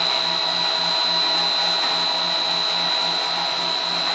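Snack food extruder running steadily, a constant high whine over a broad hiss, with a low throb pulsing several times a second.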